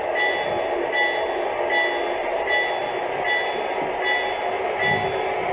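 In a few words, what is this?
model train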